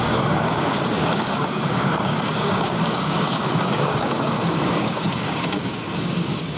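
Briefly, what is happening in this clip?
Miniature railway diesel-hydraulic locomotive with a train of coaches approaching, passing and running away.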